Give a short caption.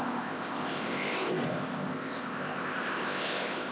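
Steady roar of road traffic, swelling a couple of times as vehicles go by, with wind noise on the microphone.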